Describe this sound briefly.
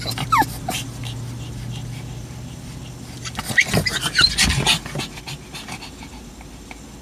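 A dog whimpering and whining in short high squeaks, mixed with panting. It comes in three spells.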